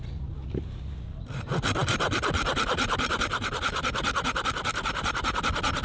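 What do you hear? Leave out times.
Hand saw cutting through a branch resting on a wooden stump, in steady back-and-forth strokes.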